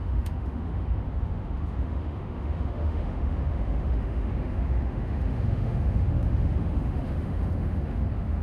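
Steady low outdoor rumble with a fainter hiss above it, with no single event standing out.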